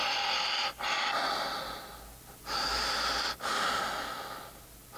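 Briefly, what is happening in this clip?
Heavy breathing.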